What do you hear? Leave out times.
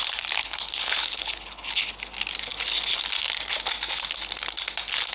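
Gold foil wrapper of a giant Ferrero Rocher chocolate ball crinkling and tearing as fingers pick it open.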